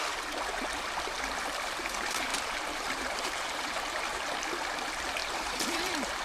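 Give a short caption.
Shallow river flowing over rocks: a steady rushing of water, with a few brief clicks on top.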